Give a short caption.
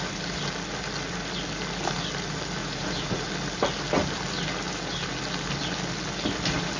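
Chicken and chicken liver frying in a wok.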